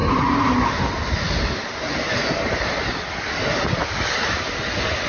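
An Amtrak train horn sounding a steady chord that ends about half a second in. It is followed by Amtrak passenger cars passing close by, with rushing wheel and air noise and a few clicks.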